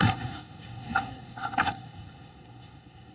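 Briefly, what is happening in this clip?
A handful of short clicks and knocks as a small DC motor with a drill-chuck coupling is picked up and handled.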